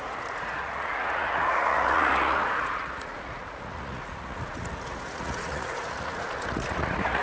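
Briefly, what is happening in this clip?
Wind rumbling over the microphone on a moving bicycle.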